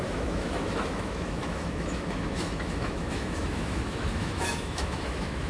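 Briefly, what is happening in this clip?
Twin WDM3D ALCO diesel-electric locomotives hauling a freight train past at close range. The engine rumble is steady under the clatter of wagon wheels over the rails.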